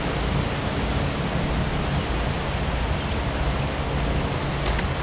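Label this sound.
spray can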